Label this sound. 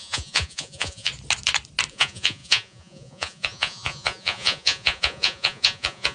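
massage tools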